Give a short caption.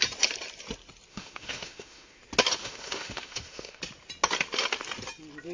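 Stones and hand tools scraping and clinking in irregular knocks as stones are laid and soil is dug and filled on a path by hand.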